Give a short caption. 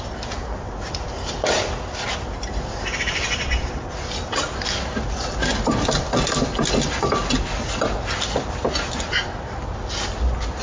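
Light metallic taps and clinks as a new brake disc on the wheel hub is handled and wiped.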